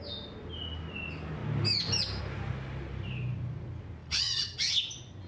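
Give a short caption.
Green leafbird (cucak ijo) singing: a few clear whistled notes falling in pitch.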